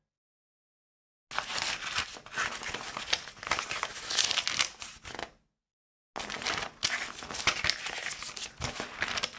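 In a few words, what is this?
book pages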